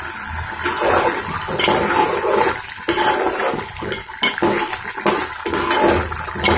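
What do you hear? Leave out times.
Steel lid taken off a cooking pot.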